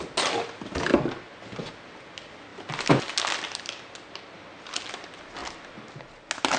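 A cardboard shipping box being torn open, with a few sharp rips and thumps of tape and flaps. Then a plastic-bagged set of bottles is pulled out and handled, the bag rustling.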